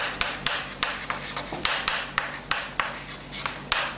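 Chalk writing on a chalkboard: scratchy strokes with many sharp taps as a word is written out, thinning out near the end.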